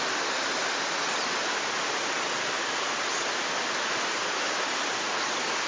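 Steady rush of a stream's flowing water, an even hiss with no breaks.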